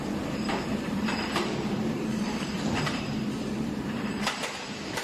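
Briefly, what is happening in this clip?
Rubber-belt crawler shot blasting machine running as its skip loader lifts and tips a load into the drum: steady machine noise with metallic clanks and squeals.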